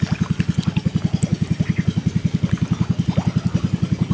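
Small engine running steadily with a rapid, even chugging of about twelve beats a second.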